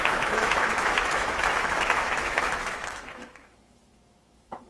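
Crowd applause that starts suddenly and fades away over about three seconds. A single short knock near the end.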